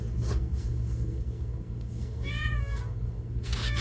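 Domestic cat meowing twice, two short falling calls a little over a second apart, over a steady low hum.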